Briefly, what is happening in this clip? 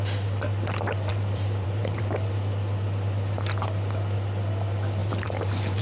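A person drinking in long gulps from a glass jug.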